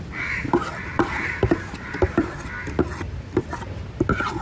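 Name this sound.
utensil knocks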